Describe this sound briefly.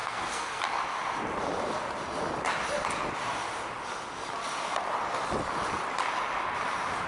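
Ice hockey skates scraping and carving on the rink ice, heard close from a player-worn camera, with several sharp clacks of sticks striking the puck.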